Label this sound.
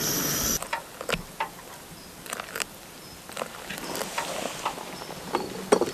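spoon and cups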